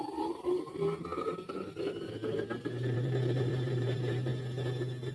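Brother PE800 embroidery machine winding a bobbin: its motor speeds up with a rising whine over the first couple of seconds, then settles into a steady hum.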